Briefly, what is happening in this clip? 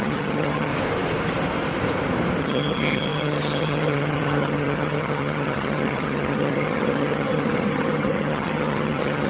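Steady room noise in a crowded classroom: a constant hum under a low murmur of voices from the watching schoolboys.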